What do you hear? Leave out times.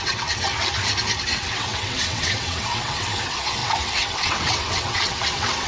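Kitchen tap running and splashing into a stainless-steel bowl in a sink, with many sharp clicks and rasps of a fish scaler scraping scales off fish under the water.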